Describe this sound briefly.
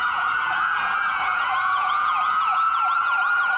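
Several police and ambulance sirens sounding at once.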